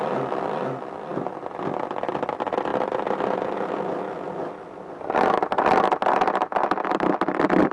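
Rubber balloon pressed against the microphone being rubbed and scratched by fingertips, giving a dense rumbling rustle that turns louder and scratchier about five and a half seconds in.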